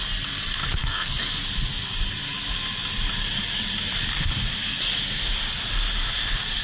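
Ice skates scraping and gliding on rink ice, with wind noise on a body-worn camera. There are a few sharp knocks of a hockey stick on the puck, the loudest about a second in and again about four and a half seconds in.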